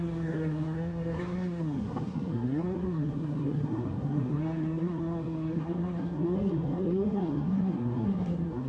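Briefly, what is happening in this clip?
Jet ski engine running, its pitch swooping up and down again and again, with steadier stretches between the swoops.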